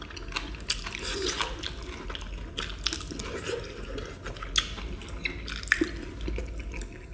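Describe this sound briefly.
Close-up eating sounds from several people: wet chewing and mouth sounds, with chopsticks clicking against ceramic bowls and plates.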